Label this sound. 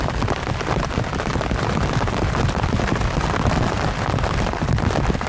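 rain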